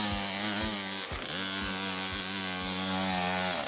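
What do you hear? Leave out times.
Small youth dirt bike engine running at high revs, its pitch dipping and climbing as the throttle is worked.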